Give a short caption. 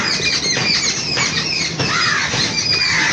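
A flock of crows calling harshly and without pause while mobbing a perched owl, with many rapid, high-pitched calls running through the whole time.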